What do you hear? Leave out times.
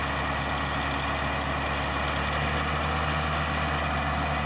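Heavy engine running steadily.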